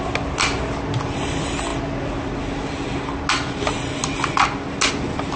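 A few sharp plastic clicks and faint handling noise as the detachable microphone's plug is twisted in its locking socket on the EKSA E900 Pro gaming headset's earcup.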